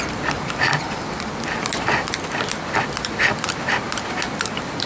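Cotton thread being wound around a sardine head on a hook, heard as faint, irregular small ticks and rustles of the thread and fingers on the bait.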